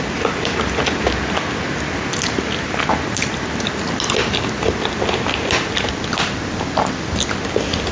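A person chewing a mouthful of eierkoek, whipped cream and strawberry close to the microphone: a scatter of short, soft wet clicks, busiest in the middle.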